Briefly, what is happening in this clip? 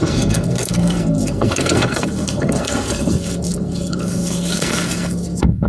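Handling noise.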